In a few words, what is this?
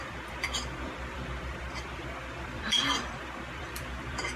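fork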